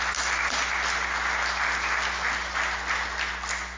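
A church congregation applauding, with a few sharp, close claps standing out in the first second; the applause thins out toward the end.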